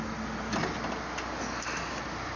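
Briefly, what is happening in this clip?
Metal hooks and buckles of a wheel-lashing strap rattling and clinking.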